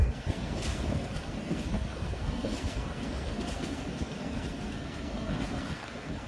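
Passenger train running along the track, heard from an open carriage window: a steady rumble of wheels on rails, with a few clicks from the rail joints.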